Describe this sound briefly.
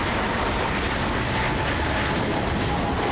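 Boeing 777F freighter's twin GE90 turbofan engines at takeoff thrust: a steady loud jet roar through the takeoff roll and climb-out.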